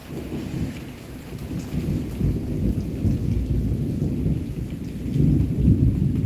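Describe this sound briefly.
Steady rain falling on trees and leaves.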